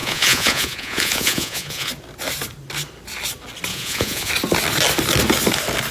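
Inflated twisting balloons being handled and twisted into a pinch twist: irregular rubbing and crackling sounds, easing off for a second or two midway.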